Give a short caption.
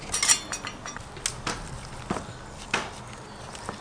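Food-preparation handling sounds.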